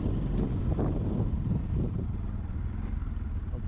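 Motorcycle engine running while riding a rough dirt track, with steady wind rumble on the microphone and a few jolts from bumps in the first couple of seconds.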